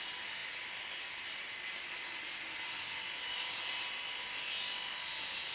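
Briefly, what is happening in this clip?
Table saw ripping a long, narrow wooden board along the rip fence: a steady, high-pitched blade noise through the cut.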